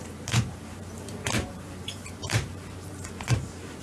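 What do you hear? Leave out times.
Trading cards in clear hard-plastic holders being handled by gloved hands.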